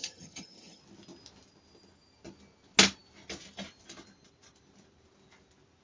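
A long cardboard box being handled: scattered light clicks and taps, with one sharp knock about two and a half seconds in.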